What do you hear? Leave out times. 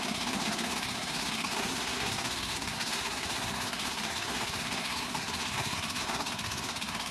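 Small engine running steadily at an unchanging speed, with a rattly knock and a loud rushing hiss over it.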